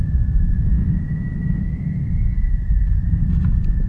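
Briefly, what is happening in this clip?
Steady low rumble of air buffeting the microphone of a camera on a high-altitude balloon payload, with a faint thin whistle-like tone above it that wavers slightly in pitch.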